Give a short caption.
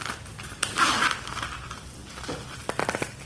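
Zipper on a small fabric coin purse being drawn open, a quick clicking run of its teeth, with rustling as the purse is handled.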